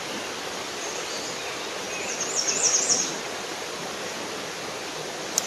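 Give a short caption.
Steady rush of a shallow, rippling trout creek.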